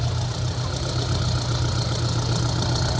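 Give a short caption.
Vintage John Deere tractors driving slowly past, their engines running steadily at low revs.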